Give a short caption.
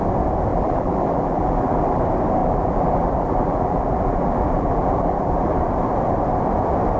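Steady, muffled engine and tyre noise heard from inside a vehicle's cabin while driving at a constant speed through a long road tunnel.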